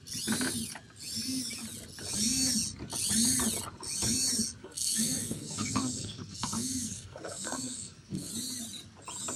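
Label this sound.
toy motor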